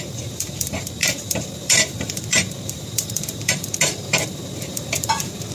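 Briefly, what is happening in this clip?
Steel spoon scraping and clinking against an iron tawa as it stirs whole cumin seeds dry-roasting in the pan.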